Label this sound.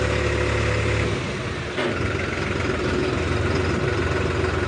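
tractor engine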